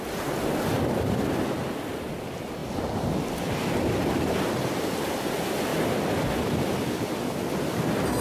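Ocean surf: a steady rush of waves that swells and eases a few times.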